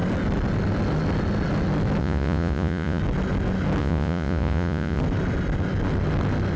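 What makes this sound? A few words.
quadcopter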